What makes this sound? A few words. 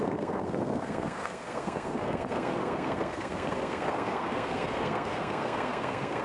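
wind noise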